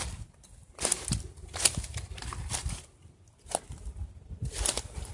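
Footsteps through dry leaf litter, crunching and rustling at an uneven pace, with two brief pauses in the walking.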